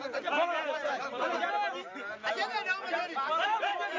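Men's voices talking over one another in lively group chatter, with one man speaking out loud above the crowd.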